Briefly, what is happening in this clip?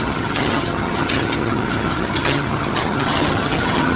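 Lobster boat's engine running steadily, with scattered knocks and clatter from traps, bins and lobsters being handled on deck.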